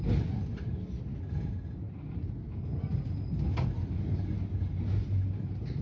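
A 71-623-02 tram in motion, heard from inside the car: a steady low rumble of the running gear and wheels on the rails, with a couple of short knocks.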